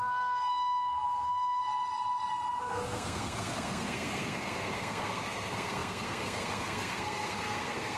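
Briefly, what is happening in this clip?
WAP-5 electric locomotive horn: a short blast.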